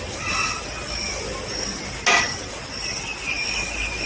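A faint high chirp repeats steadily, a little more than once a second, like an insect calling. About halfway through comes a single sharp click as a small glass dropper bottle of tea tree oil is handled.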